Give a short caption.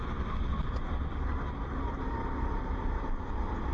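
Go-kart engine running at racing speed, heard onboard over heavy wind rumble.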